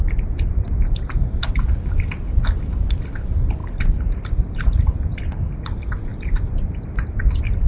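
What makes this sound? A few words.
hyena drinking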